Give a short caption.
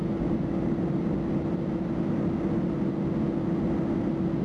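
Cabin noise inside an Airbus A318-111 taxiing on idle engine thrust: a steady hum of engines and air conditioning with one constant low tone running through it.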